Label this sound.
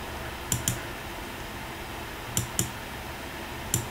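computer mouse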